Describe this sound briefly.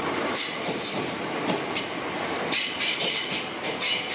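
Southeastern electric multiple unit rolling along the platform: a steady rumble of wheels on rail, with high-pitched wheel squeal flaring up several times.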